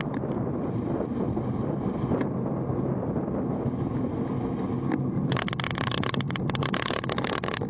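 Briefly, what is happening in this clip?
Road-bike riding noise on a bike-mounted action camera.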